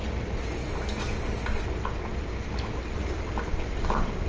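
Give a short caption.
Water bubbling in a small stainless saucepan on a lit gas burner, with scattered small pops and ticks over a low steady hum.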